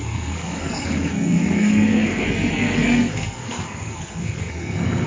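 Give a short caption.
A city route bus's engine running under way, heard inside the passenger cabin together with tyre and road noise.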